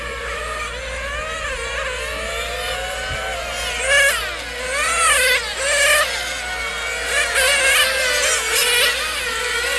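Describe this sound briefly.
Several radio-controlled on-road cars with small nitro glow-fuel engines racing, their high-pitched whines overlapping and constantly rising and falling in pitch as they accelerate and brake. The sound swells each time cars pass close.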